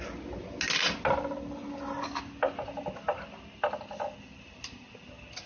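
Tweezers and a soldering iron being handled over an LED display module. There is a short clatter of metal clicks about a second in, then scattered light clicks and taps.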